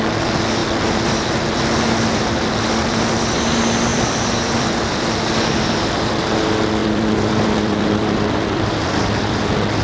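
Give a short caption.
Radio-controlled model airplane's motor and propeller running steadily, with a humming drone and a high whine that shift slightly in pitch with throttle, heard from a camera on the plane's nose under heavy wind rush over the microphone.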